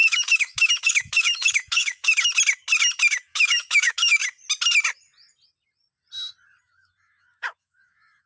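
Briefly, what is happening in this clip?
Grey francolin (desi teetar) hen calling.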